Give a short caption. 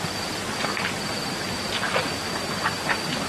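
Crickets trilling: a faint, steady high-pitched trill.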